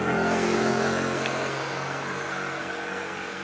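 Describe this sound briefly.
A motor vehicle passing nearby.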